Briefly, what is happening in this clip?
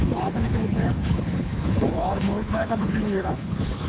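Motorcycle riding through city traffic: a steady rumble of engine and road noise.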